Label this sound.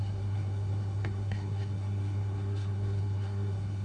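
room tone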